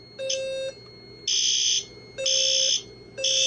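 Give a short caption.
Fire alarm system going into alarm as the pull station is activated.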